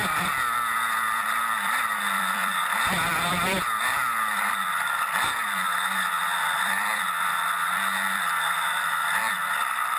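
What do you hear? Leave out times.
Small off-road racing engine heard close from an onboard camera, revving hard and easing off over and over.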